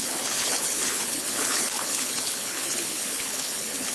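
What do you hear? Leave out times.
Peanuts, urad dal, mustard seeds, ginger and green chillies sizzling in hot oil in a kadhai, stirred with a wooden spatula that scrapes and taps against the pan.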